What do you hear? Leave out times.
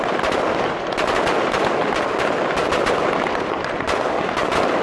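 Fireworks display: a dense, unbroken string of bangs and crackles as aerial shells and stars burst one after another.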